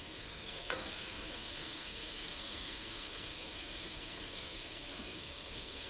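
Butter sizzling as it melts in a hot saucepan, a steady hiss, with a short metallic clink about half a second in.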